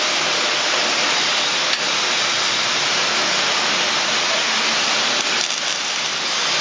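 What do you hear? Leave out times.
MIG welding steel rings: a steady, loud hissing crackle of the welding arc.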